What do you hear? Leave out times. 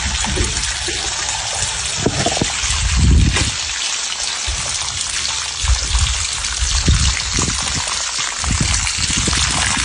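Water trickling and sloshing in a clear plastic storage tub as a large dog sits in it, water spilling over the edge onto the grass.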